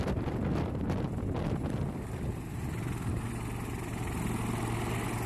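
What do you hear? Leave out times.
Helicopter on the tarmac with its rotors turning and engines running.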